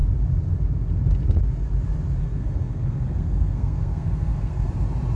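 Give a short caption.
A car driving through city traffic, heard from inside the cabin.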